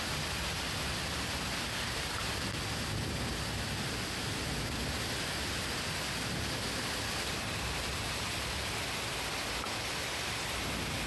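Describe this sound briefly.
Steady rain falling during a passing thunderstorm.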